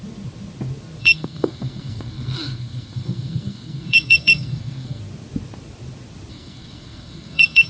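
GoPro Hero3+ Black camera beeping: one high beep about a second in, then three quick beeps near the middle and three more near the end, the last set as the camera comes back up on its start-up screen, the sign of a camera that shuts off and restarts instead of staying on. A soft click just after the first beep.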